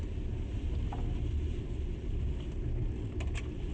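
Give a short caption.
Steady low rumble of a moving passenger train, heard inside the carriage.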